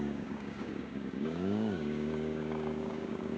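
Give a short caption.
Yamaha YZF-R1's inline-four engine heard onboard, running at low revs.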